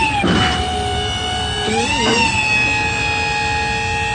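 Steady, high mechanical whine from a car-carrier truck, made of several tones together. The pitch drops a little about half a second in, where there is also a short rush of noise, and it wavers briefly about two seconds in.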